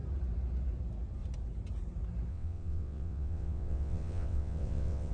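Steady low rumble of road and engine noise inside the cab of a 2018 Ram 2500 with the 6.7L Cummins turbo-diesel, driving slowly over a bumpy road.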